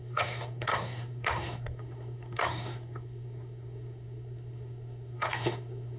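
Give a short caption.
Suspension servos of a radio-controlled 1957 Chevy Bel Air lowrider model being switched quickly, making about seven short, sharp mechanical bursts as the car's corners are raised and dropped, with a long gap before the last one.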